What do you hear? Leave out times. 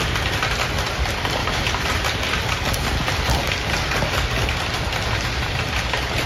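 Model train rolling along the layout's track: a steady low rumble with a dense patter of small clicks from the wheels and rail joints.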